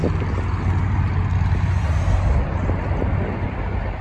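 Steady outdoor background noise with a low rumble that eases a little past the middle.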